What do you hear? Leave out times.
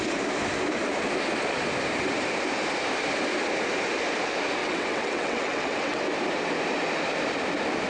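A Class 47 diesel locomotive and its train passing.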